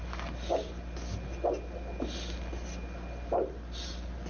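Handheld Doppler ultrasound on the radial artery giving a short whoosh with each heartbeat, about once a second, over a steady hum from the unit. Short high hisses come in between as the cuff's hand bulb is squeezed. The pulse is still coming through, so the cuff has not yet reached limb occlusion pressure.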